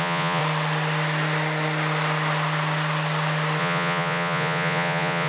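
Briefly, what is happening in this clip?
Maxxt brushless random orbital sander running at full speed on rough-sawn wood, with a dust extractor drawing air through its hose.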